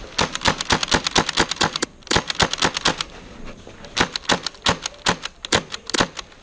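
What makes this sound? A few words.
airsoft gun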